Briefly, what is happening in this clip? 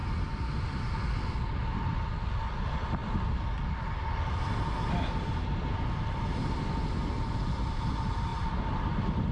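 Steady rush of wind on the action camera's microphone and tyre noise from a time-trial bike rolling at about 26–29 mph, with a faint steady whine.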